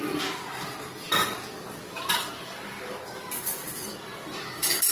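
Steel kitchen dishes and utensils being handled and set down: a few sharp clinks and clatters, the loudest about a second in and near the end.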